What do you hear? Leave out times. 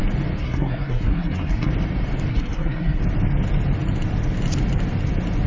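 Steady low rumble of a car's engine and tyres heard from inside the cabin as it drives slowly along a snow-covered road.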